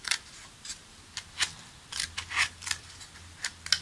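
Scissors cutting around a cardboard toilet-paper tube to halve it: a run of about ten short, faint snips at uneven spacing.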